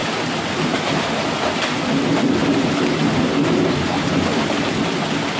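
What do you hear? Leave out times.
Steady rain falling on pavement and lawns, with low rumbles of thunder swelling a few times.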